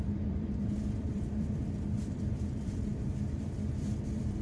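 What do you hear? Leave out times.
Airbus A350-1000's Rolls-Royce Trent XWB-97 engines at low taxi thrust, heard inside the cabin: a steady low rumble with a constant hum.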